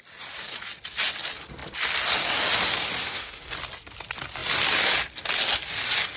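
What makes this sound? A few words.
bedding rustle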